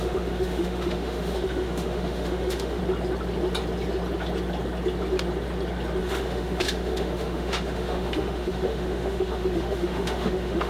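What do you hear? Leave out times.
Water running and trickling steadily, with a steady low hum underneath and a few faint clicks.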